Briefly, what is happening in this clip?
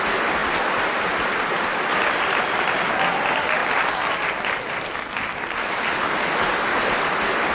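Crowd applauding, a dense steady clapping.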